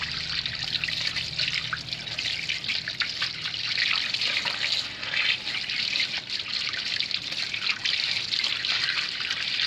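Running water splashing steadily over hands rubbing pieces of fish in a plastic bag as they are rinsed, spattering onto a concrete floor, with many small splashes and drips.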